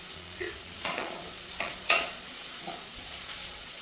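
A wooden spatula stirring and scraping food in a frying pan, with food frying in the pan. There are a few short scrapes and clinks.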